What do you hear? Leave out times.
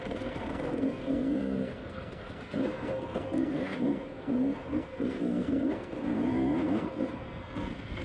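KTM 300 XC-W two-stroke single-cylinder dirt bike engine.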